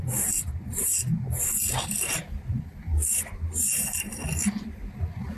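Straight razor blade scraping short hair and stubble along the hairline behind the ear, in a series of about eight short, crisp strokes, with a pause near the end.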